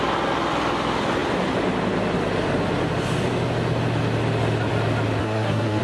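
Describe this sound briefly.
ZIL-131 army truck's V8 petrol engine running as the truck creeps through mud.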